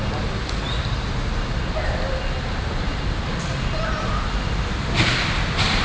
Minquan St., Ruifang Dist., New Taipei City - Small park
In a small park plaza
Sony PCM D50+ Soundman OKM II
Ruifang District, New Taipei City, Taiwan, 5 June